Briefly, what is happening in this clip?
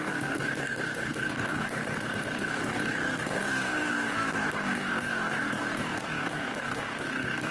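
Trials motorcycle engine running as the bike is ridden over dirt mounds.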